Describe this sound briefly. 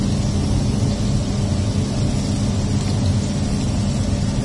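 Green masala frying in oil on a flat steel griddle, a steady sizzle over a constant low hum.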